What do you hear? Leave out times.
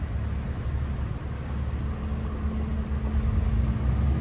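Car ferry's engines running steadily under way: a deep low rumble with a steady hum over it.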